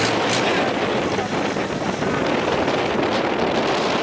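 Steady wind buffeting the microphone at sea, with a boat engine running low underneath.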